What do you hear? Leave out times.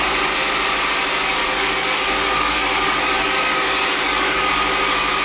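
Deutz-Fahr M410 tractor's engine running steadily as the tractor drives along, heard from the driver's seat, with a steady high whine over it. A few sharp knocks come at scattered moments through it.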